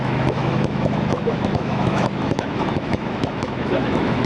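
Footballs being kicked and controlled on artificial turf: a quick, irregular run of sharp thuds from passes and first touches, over a steady low hum.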